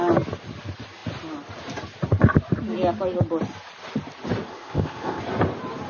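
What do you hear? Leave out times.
People talking, among them a high-pitched child's voice, in short bursts with pauses.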